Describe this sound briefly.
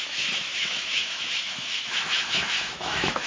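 A cotton t-shirt rag rubbed back and forth over a car seat's upholstery, working leather cleaner and conditioner into it in quick repeated strokes.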